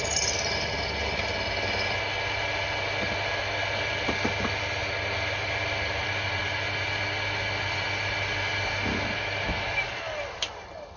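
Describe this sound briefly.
Mini milling machine running.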